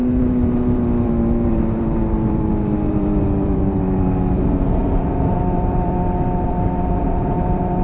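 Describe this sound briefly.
Honda CBR600RR inline-four through a Hotbodies Stinger slip-on exhaust, its engine note falling steadily as the bike slows.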